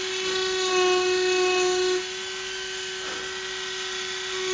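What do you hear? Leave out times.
Dremel rotary tool with a round engraving bit running at about 20,000 RPM: a steady high-pitched whine that grows louder in several stretches as the bit grinds into weathered wood.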